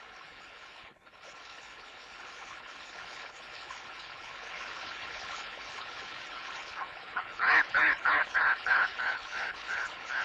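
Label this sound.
duck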